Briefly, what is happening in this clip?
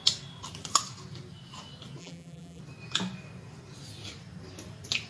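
Close-up eating sounds: rice and curry being mixed by hand on a plate and chewed, with a few sharp clicks and smacks, over a low steady hum.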